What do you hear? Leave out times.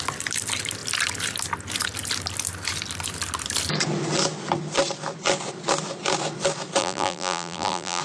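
Hands squishing and kneading slime, giving a dense run of sticky crackles and pops.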